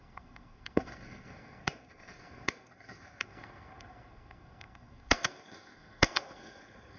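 Shotgun shots ring out over a dove field, some faint and distant. Two louder double reports come close together in the second half.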